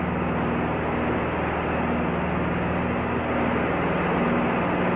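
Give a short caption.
Steady hiss and hum of an open space-to-ground radio link, with a slow pulsing in the low hum.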